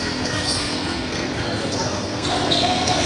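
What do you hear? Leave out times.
Basketball game on a hardwood gym court.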